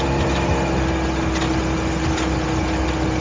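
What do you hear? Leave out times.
MerCruiser MPI boat engine running steadily at full throttle, about 4700 RPM, mixed with a rush of wind and water.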